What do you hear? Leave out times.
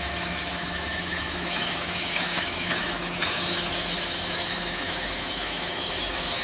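A hydraulic metal-chip briquetting press and its chip conveyor running, with metal turnings moving on the conveyor. It makes a steady, hissing, grinding machine noise over a hum.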